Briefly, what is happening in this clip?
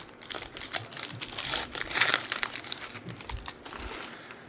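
Foil trading-card pack wrapper being torn open and crinkled by hand, faint. A couple of sharp clicks come first.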